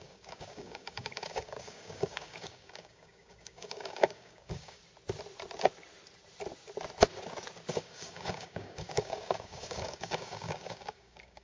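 T-bar floor-finish applicator worked across a hardwood floor through wet finish: irregular clicks, taps and soft patter from the applicator head and pole, over a light swishing of the pad.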